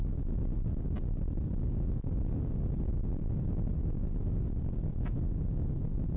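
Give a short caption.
Airliner jet engines at takeoff thrust heard from inside the passenger cabin: a loud, steady low roar through the takeoff roll and lift-off.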